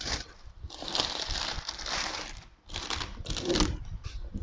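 Plastic bag rustling and crinkling as it is pulled off a cardboard box, in irregular bursts with a short pause about halfway through.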